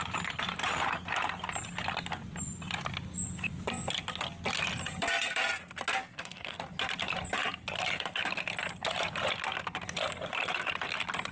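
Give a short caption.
Snail shells clattering against a stainless steel bowl, a metal spoon and an enamel plate as cooked snails are scooped and tipped out: a dense, irregular run of clicks and clinks.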